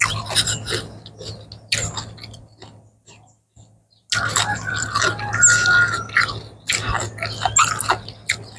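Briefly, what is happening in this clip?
Close-up chewing and biting of crisp vegetables, irregular crunches with short pauses between mouthfuls.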